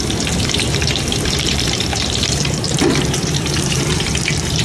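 Breadcrumb-coated chicken nuggets deep-frying in hot oil: a steady sizzle full of fine crackles, the nuggets fried crisp on both sides.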